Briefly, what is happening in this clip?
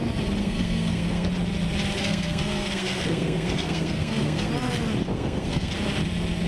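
DJI Phantom quadcopter's electric motors and propellers, heard close up from the camera it carries: a continuous motor drone whose pitch keeps rising and falling as the motors speed up and slow down while it manoeuvres, over a rush of air.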